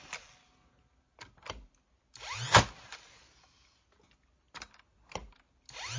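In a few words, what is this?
brad stapler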